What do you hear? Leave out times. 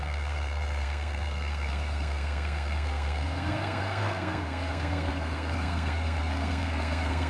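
Diesel engine of a wheeled forestry forwarder running under load as it works through deep mud, a steady low drone.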